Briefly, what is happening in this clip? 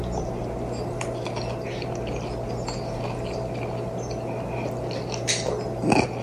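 Light scattered clicks and taps of cats moving about on a hardwood floor around a cardboard box, over a steady low hum.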